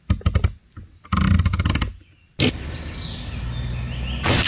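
Reximex Throne Gen 2 Compact .22 bullpup PCP air rifle: a quick run of mechanical clicks as the charging handle is cycled to cock it, then one sharp shot near the end.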